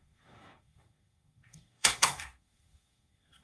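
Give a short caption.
A few sharp knocks and bumps.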